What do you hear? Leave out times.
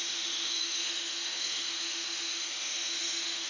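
Hand-held angle grinder with a dust shroud, grinding thinset mortar off a concrete floor. It runs steadily and loudly with a constant hum and a hissing grind as it is worked across the slab.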